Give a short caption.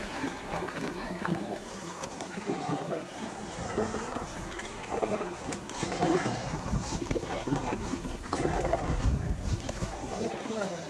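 Kayak paddle strokes splashing and water sloshing against an inflatable kayak as it is paddled along a river.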